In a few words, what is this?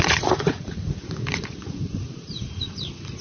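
crunching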